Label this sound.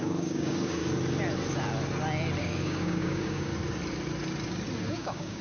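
vehicle engine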